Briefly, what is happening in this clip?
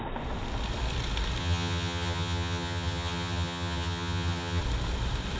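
Hard red winter wheat poured in a steady stream from a bucket into a plastic tub, a continuous hiss of falling kernels, over the steady rush of a box fan blowing through the falling grain to winnow out the chaff.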